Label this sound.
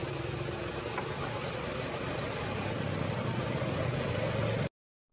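vehicle engine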